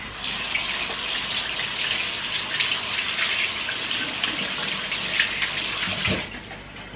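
Kitchen tap running into a sink, turned on just after the start and shut off near the end, with a knock just before the water stops.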